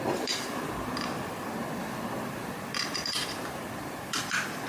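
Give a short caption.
A series of sharp clicks and taps as a UGREEN USB-C hub and a portable hard drive's cable are handled and the USB-A plug is pushed into one of the hub's USB-A ports.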